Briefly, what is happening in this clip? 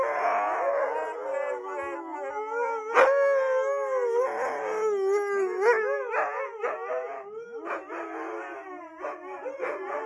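Several Siberian huskies howling together, long wavering howls that rise and fall in pitch.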